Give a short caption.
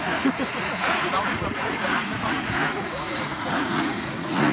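Engine and propeller of a radio-controlled Extra 330SC aerobatic model plane, fluctuating during a low pass.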